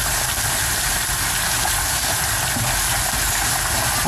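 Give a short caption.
Hands working flour into soft dough in a large metal pot: faint rubbing and a few light ticks against the pot, over a steady low hum.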